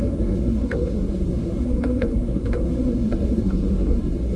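Race car engine idling steadily while the car sits stopped, heard from inside the cockpit, with a few faint ticks.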